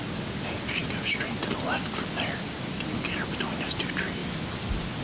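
A hunter whispering faintly in short bursts from about half a second in to about four seconds in, against near-silent woods.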